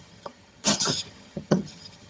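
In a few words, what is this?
pick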